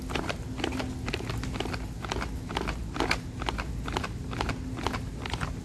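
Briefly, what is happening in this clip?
Charcoal grill crackling under skewered lamb: irregular sharp crackles and pops as fat spits on the embers.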